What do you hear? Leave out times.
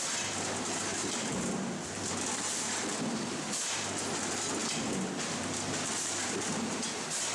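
Red potatoes tumbling off a conveyor and rattling over the stainless-steel hopper and chutes of a running Newtec 4014XB1 weighing machine: a dense, steady clatter over machine noise.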